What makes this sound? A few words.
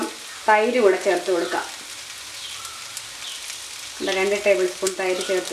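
frying food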